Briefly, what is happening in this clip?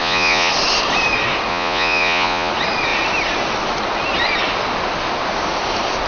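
Shallow river flowing over rocks, a steady rushing wash.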